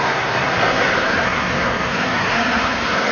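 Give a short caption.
Valtra N121 tractor's diesel engine running steadily under load as it hauls a loaded forestry trailer through the forest, its low engine note shifting in steps now and then.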